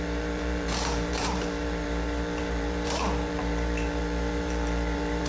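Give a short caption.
Air compressor running with a steady, even hum.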